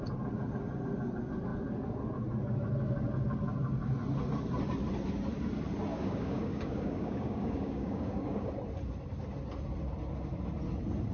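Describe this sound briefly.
Moving passenger train heard from aboard a vintage third-class carriage: a loud, steady rumble and rattle of the car running over the rails, with a few sharp clicks along the way.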